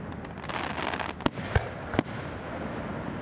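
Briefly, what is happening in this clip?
Fireworks display: aerial shells bursting in a long series of sharp bangs, dozens of them.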